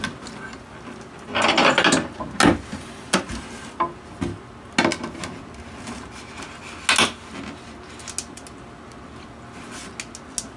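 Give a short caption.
Glued seam of a cello body cracking apart as a thin knife blade is worked between rib and plate: irregular sharp cracks and clicks.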